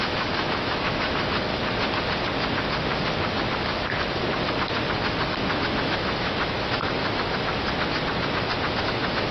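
Guinea pig chewing parsley: faint, quick, even crunches about five a second, with a couple of sharper clicks.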